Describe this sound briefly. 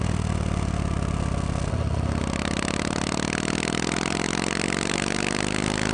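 Yamaha MT-01's big air-cooled V-twin engine running under way, its revs rising and falling over and over as the bike accelerates and slows through the bends. Several stretches of rushing wind noise on the microphone come and go over the engine.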